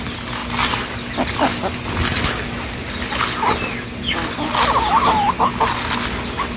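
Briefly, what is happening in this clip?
Chickens clucking now and then.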